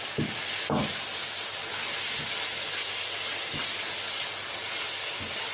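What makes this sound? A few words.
frying pan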